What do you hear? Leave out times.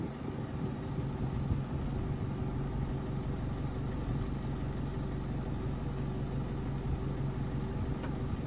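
Safari vehicle's engine idling steadily.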